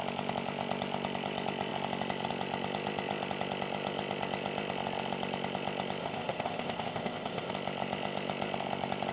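Earthquake E43 one-man post-hole auger's 43cc two-stroke engine idling steadily on its first start, being run for about half a minute to warm up and get oil through to the piston.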